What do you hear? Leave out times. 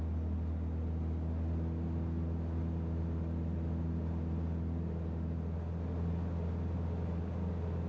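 Ultralight aircraft engine and propeller droning steadily in cruise flight, with wind rushing over the open cockpit.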